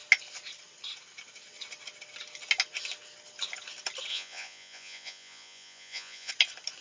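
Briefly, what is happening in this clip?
Razor blade cutting around a cardboard bass port inside a subwoofer cabinet: faint, irregular scrapes and clicks, with a few sharper ticks.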